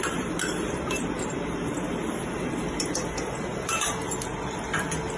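A steel spoon clinking against a steel bowl and the pressure cooker as desi ghee is spooned into the cooker: a few light, scattered clinks, the loudest about three and a half seconds in.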